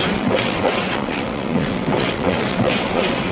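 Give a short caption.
Freight train of tank wagons rolling past very slowly, its wheels clicking over the rail joints in uneven clusters over a steady rumble.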